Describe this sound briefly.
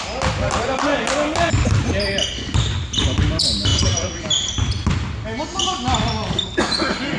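Basketball bouncing on a hardwood gym floor, in repeated thuds, with short high sneaker squeaks and players' voices in the background.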